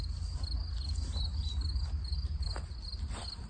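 Cricket chirping steadily in grass, about three chirps a second, fading in over a low rumble.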